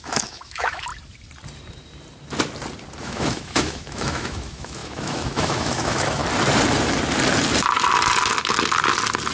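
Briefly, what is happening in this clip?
Stones and soil poured from a plastic bag into a plastic basin.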